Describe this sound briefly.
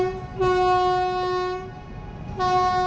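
Air horn of an Indian Railways electric locomotive sounding a series of loud single-pitched blasts.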